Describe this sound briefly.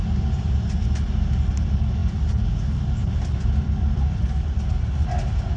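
Regional passenger train running at speed, heard from inside the carriage: a steady low rumble.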